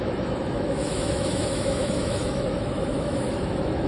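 A forced-draught furnace burner running: a steady, even rush with a low hum from its blower and flame.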